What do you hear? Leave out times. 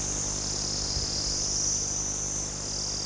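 Steady, high-pitched chorus of insects chirring, the ambient sound of the landscape footage.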